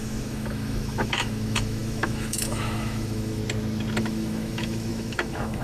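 Irregular small metallic clicks and taps as screws and T-nuts are worked by hand into the aluminum channels of a Goose Gear platform panel. A steady low hum runs underneath.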